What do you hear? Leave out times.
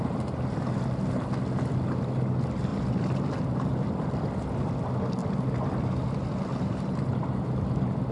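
Steady low engine drone of a small coastal cargo ship passing close, over water rushing at its bow and wind on the microphone.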